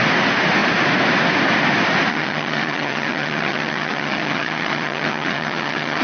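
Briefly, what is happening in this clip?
Spring flood water pouring through the open spillway gates of a hydropower dam and crashing into the rapids below: a steady rushing of water.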